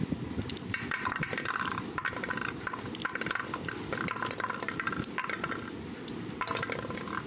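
Small mak mao berries being pulled off their stalks and dropping into a metal bowl: scattered light clicks and rattles.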